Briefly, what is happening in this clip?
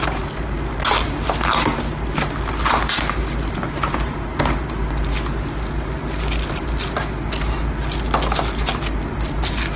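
Plastic cling wrap being pulled from its box and pressed over a stainless steel tin of cherry tomatoes: soft rustling with about half a dozen sharp clicks and knocks of the wrap box and metal tin.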